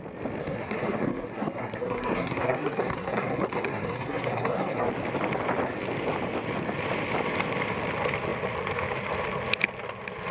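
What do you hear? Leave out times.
Cyclocross bike being ridden hard over rough ground: a continuous rattle and rush of tyres, frame and drivetrain, with scattered sharp clicks and knocks.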